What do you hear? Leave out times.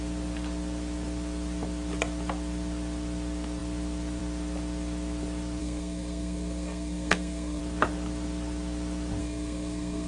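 Steady electrical mains hum with faint static, broken by a few isolated soft knocks and clicks.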